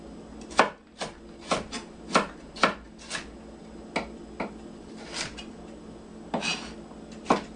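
Knife chopping on a wooden cutting board: about a dozen sharp, unevenly spaced knocks starting about half a second in, the first the loudest, over a faint steady hum.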